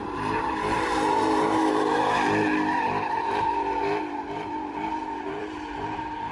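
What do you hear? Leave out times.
Muscle cars doing donuts: engines revving hard, their pitch rising and falling, over continuous tyre squeal. The sound swells louder several times as a car swings past.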